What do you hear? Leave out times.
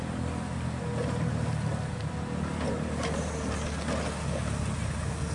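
Komatsu PC200 long-reach excavator's diesel engine running steadily as the arm and bucket dig, with a steady whine over it. A few sharp knocks from the bucket are scattered through.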